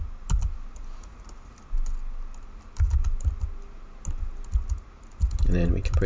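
Typing on a computer keyboard: irregular runs of keystrokes with short pauses, the keys clicking with a low thud under each press.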